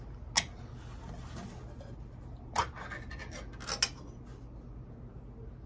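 Metal can of coconut milk being opened by its pull-tab lid: four sharp metallic clicks, the last two close together about four seconds in.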